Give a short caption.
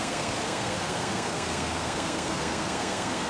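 Steady rush of water pouring over an old mill dam spillway.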